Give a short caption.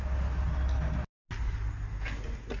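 A few scattered sharp knocks and clicks of tools on a BMW diesel engine as its carbon-fouled injectors are worked out, over a low rumble of handling noise.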